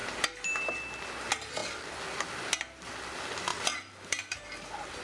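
Metal utensil stirring thick tomato sauce in an enamel pot, with repeated sharp clinks and knocks against the pot's rim and sides and one brief ringing clink about a second in.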